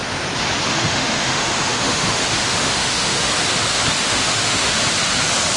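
Waterfall about eight metres high heard from its base: a loud, steady rush of falling water.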